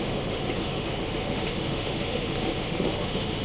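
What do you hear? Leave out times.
Truck's diesel engine idling steadily, with a couple of faint knocks over it.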